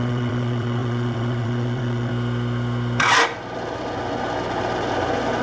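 Drilling machine's motor running with a steady hum. Nearly three and a half seconds in comes a short loud clatter, after which the hum gives way to a rougher, uneven running noise, as the spindle is slowed for a larger drill bit.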